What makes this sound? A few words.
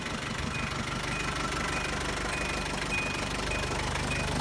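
diesel engine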